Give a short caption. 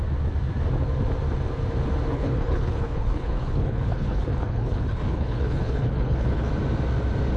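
Onboard sound of a vehicle's engine running, its revs rising and falling several times, under steady wind noise on the microphone.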